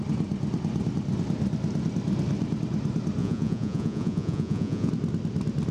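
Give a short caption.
2012 Harley-Davidson Street Glide's 103-cubic-inch fuel-injected V-twin idling steadily through Vance & Hines slip-on mufflers.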